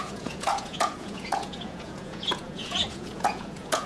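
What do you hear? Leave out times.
Pickleball rally: paddles popping against the hard plastic ball.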